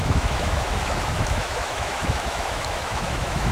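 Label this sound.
river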